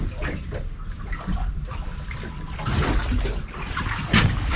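Water lapping and sloshing against the hull of a small aluminium fishing boat, with scattered light knocks and clicks and a low wind rumble on the microphone.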